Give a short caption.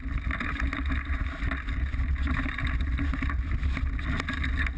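Wind buffeting the microphone of a camera mounted on a Liteville 301 mountain bike descending a rough dirt singletrack at speed, over a constant rattle and clatter of the bike and its tyres on the uneven ground.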